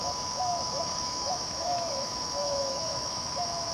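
Outdoor evening chorus of animal sounds: a steady high-pitched insect drone with a thin steady tone beneath it, and short, slightly falling lower calls repeating about twice a second.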